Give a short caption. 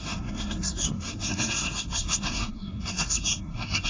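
Blue tit nestlings begging inside a wooden nest box: high-pitched calls in rapid, repeated bursts while the parent feeds them.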